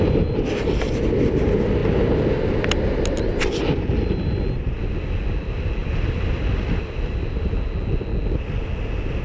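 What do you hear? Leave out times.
Wind rushing steadily over the camera microphone in flight under a paraglider wing.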